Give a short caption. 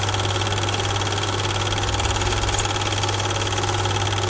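Steady whirring drone of a Super 8 film projector running, with a constant low hum and several steady tones above it, unchanged throughout. The film itself is silent, so none of the train's sound is heard.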